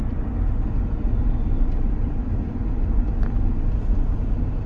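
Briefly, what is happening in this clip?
City street traffic.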